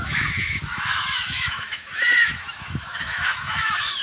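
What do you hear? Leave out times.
Many birds calling at once: a dense, unbroken chatter of short rising and falling calls.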